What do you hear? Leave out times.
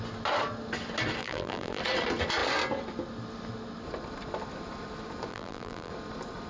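A cloth rubbing and wiping over the metal lid of a Kenwood KA-405 amplifier in long stretches of dry scrubbing.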